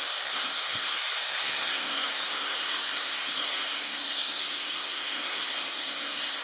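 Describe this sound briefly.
Angle grinder with a cutting disc cutting through a Piaggio Typhoon scooter's rusted steel exhaust elbow: a steady, loud grind over the motor's whine.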